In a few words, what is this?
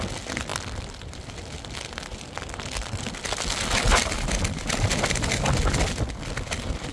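wind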